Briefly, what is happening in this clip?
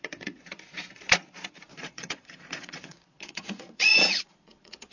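An Apple keyboard's plastic case being taken apart by hand: a screwdriver turning screws, plastic parts clicking, knocking and scraping. Several short, loud, high squeaks stand out.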